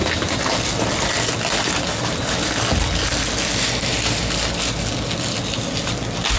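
Clear plastic trading-card pack wrapper crinkling as it is opened and crumpled by hand: faint scattered crackles, with a louder rustle near the end.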